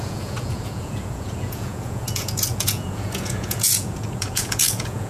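Light clicks and scrapes of a hand tool being handled against the motorcycle's engine case bolts. They come as a few irregular clusters of short clicks, one a couple of seconds in and another near the end.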